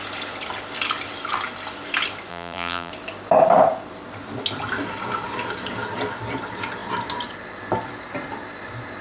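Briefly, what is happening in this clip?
A little water goes into a hot pan of frying onion, ginger and poppy-seed paste and sizzles, and a wooden spatula stirs it in, scraping the pan.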